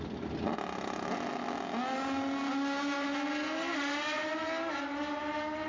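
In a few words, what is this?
motorcycle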